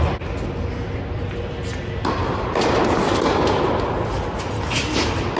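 Tennis ball being struck by rackets and bouncing on an indoor hard court: sharp pops about two and a half seconds in, a louder one a moment later, and another near the end, each echoing in the large hall.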